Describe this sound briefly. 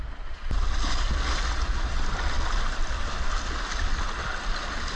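River water rushing steadily past, an even hiss of flowing current with a low rumble underneath.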